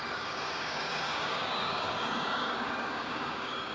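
HO-scale model Amtrak diesel and passenger cars rolling past close by, a steady rush of motor and wheels on the track that swells as the train passes about halfway through.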